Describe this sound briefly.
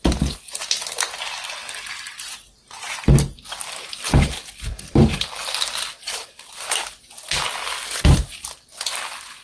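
Hands squishing, stretching and folding clear slime thick with crushed eyeshadow, with irregular wet clicks, pops and crackles.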